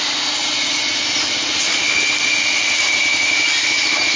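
A motor running steadily with a lower hum and a constant thin high whine, growing a little louder about two seconds in: a motorbike engine idling or the fuel pump running.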